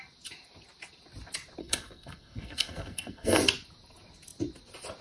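A person eating chicken curry and rice with her fingers: scattered soft mouth clicks and smacks of chewing, with a louder bite into a piece of chicken about three and a half seconds in.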